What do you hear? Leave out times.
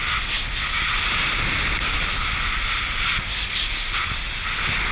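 Skis hissing and scraping over sticky, sun-softened snow during downhill turns.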